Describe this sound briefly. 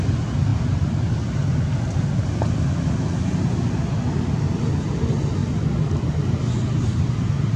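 Steady low rumble of outdoor background noise, with no distinct animal calls.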